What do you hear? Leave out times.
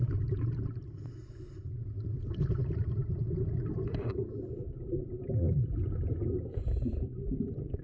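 Muffled water noise picked up by a camera held underwater.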